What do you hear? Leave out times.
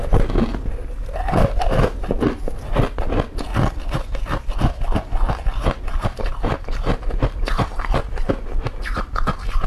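Close-miked biting and chewing of frozen basil-seed ice: a steady run of crunches and crackles.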